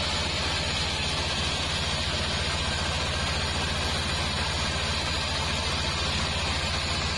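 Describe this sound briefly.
Band sawmill running steadily, its drive and band blade giving a constant low hum while sengon logs are sawn.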